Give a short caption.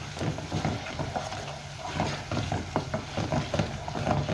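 Spoon stirring and scraping garlic and ground spices frying in an onion-tomato masala in an aluminium pot, with a soft sizzle under irregular scrapes and clicks against the pot.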